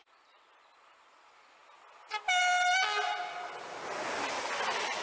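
SNCF Z 23500 double-deck electric multiple unit sounding its two-tone horn about two and a half seconds in, a short high note then a briefly lower one. Its rolling noise then swells as it approaches.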